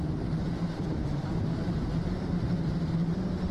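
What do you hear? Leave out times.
Blade quadcopter's electric motors and propellers running with a steady hum that wavers slightly in pitch, heard from the GoPro on the drone, with wind rushing over the microphone.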